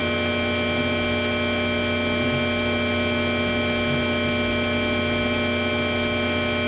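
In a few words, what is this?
electrical hum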